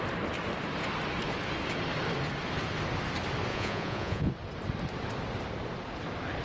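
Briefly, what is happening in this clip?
Jet engines of a Boeing 777-200 on final approach and landing, a steady loud rush of engine noise as the airliner passes and touches down on the runway.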